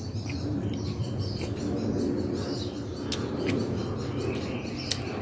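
Small birds chirping over a steady low background rumble, with a few short sharp clicks.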